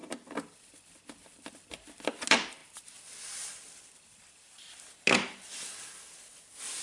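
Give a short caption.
Small metal parts from a DeWalt 18V brushless drill's planetary gearbox (gears, ring gear and loose pins) clicking and clinking as they are handled and set down. The sound is an irregular string of a dozen or so separate sharp clicks and knocks with quiet rustling between them.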